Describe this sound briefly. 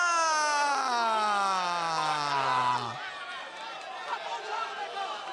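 A Brazilian sports commentator's drawn-out goal cry.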